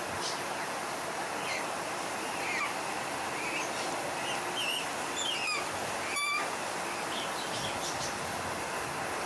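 Birds calling over steady outdoor background noise: a scatter of short chirps and brief gliding whistles. The loudest is one short, bright call about six and a half seconds in.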